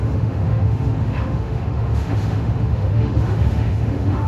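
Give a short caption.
Steady low rumble of the Resciesa funicular car running downhill on its track, heard from inside the cabin, with people talking over it.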